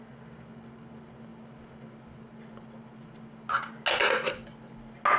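Metal spoon clattering and scraping against a stainless steel mixing bowl as a thick, moist cauliflower crust mixture is stirred. It begins with a clatter about four seconds in, then a sharp knock and a run of scraping strokes.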